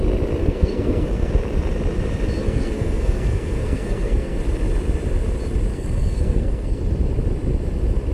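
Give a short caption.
Wind buffeting the microphone of a camera carried on a paraglider in flight.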